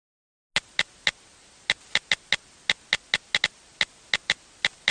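Smartphone on-screen keyboard click sounds as a message is typed: about seventeen short ticks at an uneven typing pace, starting just under a second in.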